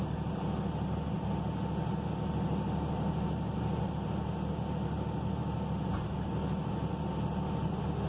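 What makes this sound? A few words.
bus engine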